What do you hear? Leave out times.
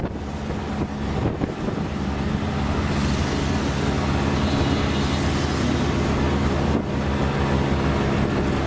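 Auto-rickshaw's small engine running under a ride, heard from inside the open cabin amid road and traffic noise.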